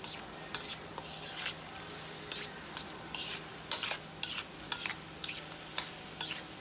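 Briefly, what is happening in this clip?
Chicken pieces being stirred in a hot wok.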